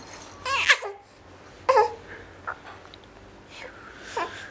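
Infant cooing and babbling: a handful of short, high-pitched vocal sounds, about one every second or so.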